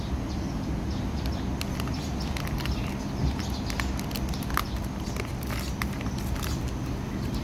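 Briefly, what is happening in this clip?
Plastic ice-cream wrapper crinkling and clicking in scattered small crackles as it is handled, over a steady low rumble.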